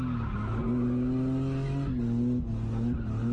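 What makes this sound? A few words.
car engine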